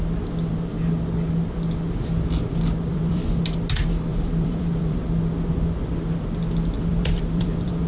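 Scattered computer keyboard taps and mouse clicks, with a few sharper clicks about three and a half and seven and a half seconds in, over a low steady hum.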